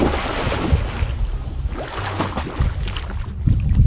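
Water splashing in a swimming pool as a child swims, loudest in the first second, with wind buffeting the microphone.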